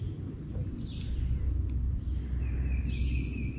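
Songbirds chirping in short calls, with one wavering trill lasting over a second near the end, over a low steady rumble.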